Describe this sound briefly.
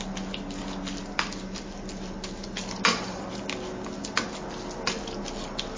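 A green slotted spoon mashing cooked liver and potatoes into a paste in a pot: wet squishing with irregular small clicks and scrapes of the spoon against the pot, over a steady low hum.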